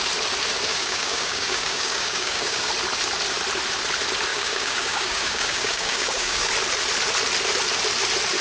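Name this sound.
stream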